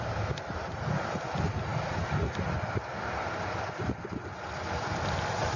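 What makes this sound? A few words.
car engine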